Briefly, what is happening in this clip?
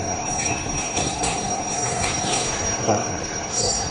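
Induction melting furnace running, a steady high whine and hum over constant rushing noise, with a few short metallic knocks.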